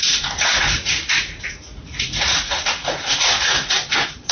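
Small packet of hamster treat mix crinkling and rustling in the hands as it is opened, in two spells of quick crackles with a short lull about two seconds in.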